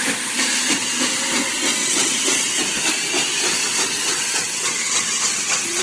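Steam locomotive passing at close range, giving a loud, steady hiss of steam.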